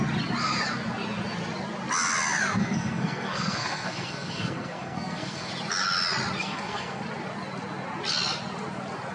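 Black-headed gulls calling: about seven short calls spaced a second or two apart, the loudest about two and five and a half seconds in, over a low steady rumble.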